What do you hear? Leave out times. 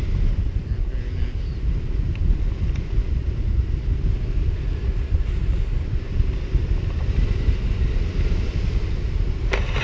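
Airflow buffeting the camera microphone during a tandem paraglider flight: a steady low rumble.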